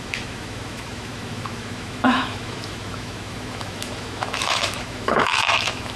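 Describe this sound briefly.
Biting into and chewing crusty baguette with cheese, with crisp crunches of crust.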